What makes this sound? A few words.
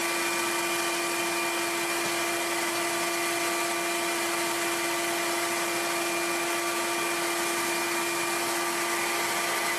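milling machine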